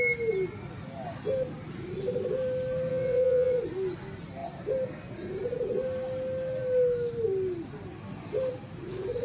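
Puter pelung, a domestic ringneck dove bred for long coos, cooing again and again: about every three seconds a short note, a quick rolling lead-in, then one long held coo that falls away at its end. Faint high chirps sound behind.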